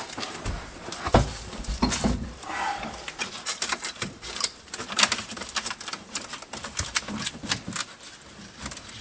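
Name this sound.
foil tape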